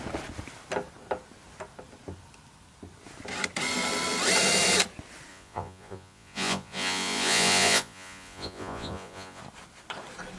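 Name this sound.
drill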